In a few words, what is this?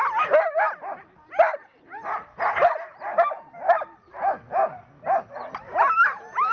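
dog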